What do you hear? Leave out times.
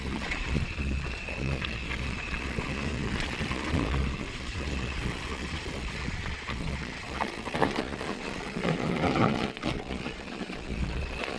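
Loud, steady rush of fast-flowing mountain water, with wind buffeting the microphone in irregular low gusts.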